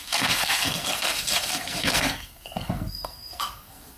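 Crinkly rustling for about two seconds as a chocolate surprise egg is unwrapped and handled, then a few light clicks from handling its yellow plastic toy capsule.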